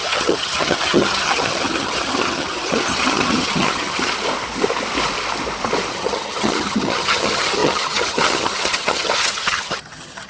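Horse wading through a shallow river, its hooves churning the water in irregular splashes; the splashing dies down near the end.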